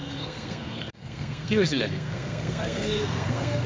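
A man speaking over the steady low hum of a motor vehicle running nearby, with a brief break in the sound about a second in.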